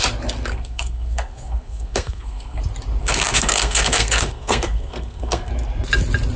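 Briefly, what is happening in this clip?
Plastic food packaging crinkling and rustling as it is handled.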